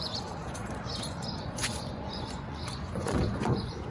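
Mazda 6 door being opened: two sharp clicks of the handle and latch about a third of a second apart near the end, over a quiet outdoor background.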